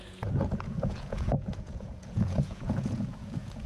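Rumbling and knocking on a head-mounted action camera's microphone as the wearer moves and gets down low, with clothing and gear brushing and bumping against the camera. It starts suddenly about half a second in and stays uneven, with the sharpest knocks near the middle and just before the end.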